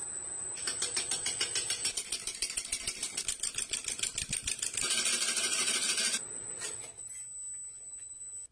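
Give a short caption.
Wood lathe spinning a juniper burl while a hand-held turning tool cuts into it.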